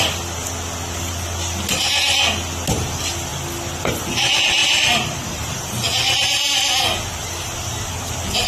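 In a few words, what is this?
goat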